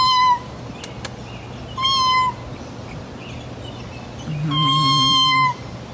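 A cat meowing three times: two short, steady calls about two seconds apart, then a longer one of over a second.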